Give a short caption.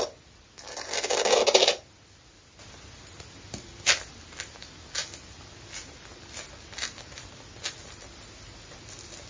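Crisp coffee-topping crust of freshly baked coffee buns crackling under fingers.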